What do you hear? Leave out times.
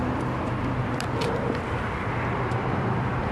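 Turbocharged Scion FR-S's flat-four boxer engine idling steadily.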